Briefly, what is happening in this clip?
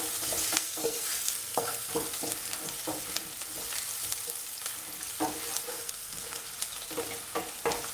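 Sliced onions sizzling as they sauté in oil in a pan, with a utensil stirring them and many short clicks and scrapes against the pan over a steady high hiss.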